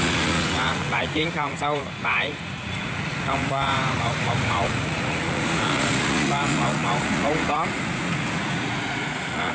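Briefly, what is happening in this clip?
A man speaking in short phrases, with pauses between them, over a steady low hum of road traffic.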